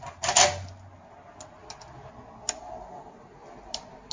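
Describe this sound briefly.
Sharp metallic clicks from a ratchet wrench and hand tools being handled and worked.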